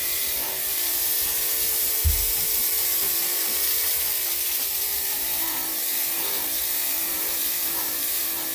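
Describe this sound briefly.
Electric dog grooming clippers running steadily as they shave through a heavily matted coat, a constant motor hum with a hiss of cut fur.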